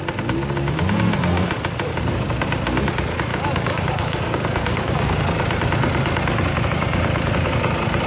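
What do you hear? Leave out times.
Enduro dirt bike engines revving in bursts as the riders try to drive their bikes out of deep mud.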